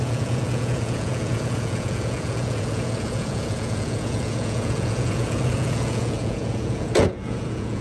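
2017 GMC Savana 3500's 4.8-litre Vortec V8 idling smoothly with a steady hum. About seven seconds in comes a single sharp slam, the hood shutting, and the engine is a little quieter after it.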